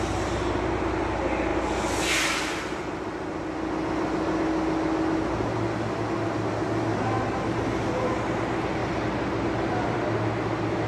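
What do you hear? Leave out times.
Truck-mounted mobile crane's engine running steadily with a low hum as the crane holds and moves an overhead crane girder.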